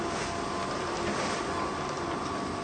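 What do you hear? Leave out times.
Soviet-era, Ukrainian-built salt harvesting machine running.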